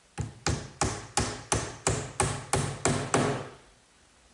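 Claw hammer driving 5-penny nails through a thin lauan plywood back panel into a pine frame: about a dozen quick, sharp strikes, roughly four a second, that stop about three and a half seconds in.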